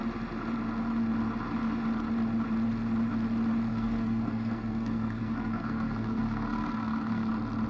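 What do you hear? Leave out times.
Ikarus C42 microlight's engine and propeller opening up to full take-off power.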